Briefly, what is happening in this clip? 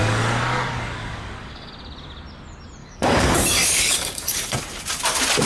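A car engine revs hard as it pulls away and fades off.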